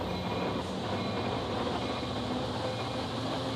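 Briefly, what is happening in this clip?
Metra diesel-electric commuter locomotive pulling slowly past at close range as the train departs: the engine runs steadily under load, with wheel and rail noise. A faint high whine rises slowly in pitch.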